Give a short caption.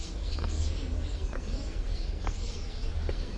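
Many small birds chirping and twittering in quick, overlapping calls over a steady low rumble.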